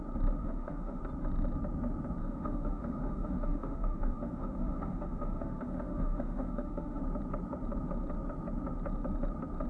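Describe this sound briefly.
Steady rumble of wind and road vibration on a bicycle-mounted action camera riding along a paved path, with a constant hum running through it.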